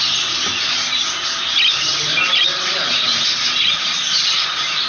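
A crowd of caged budgerigars and cockatiels chattering together in a steady, dense twitter, with several sharper squawks standing out.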